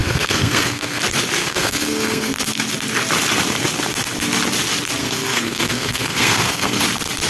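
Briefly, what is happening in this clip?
Bubble wrap being popped and handled: irregular sharp pops among crinkling plastic.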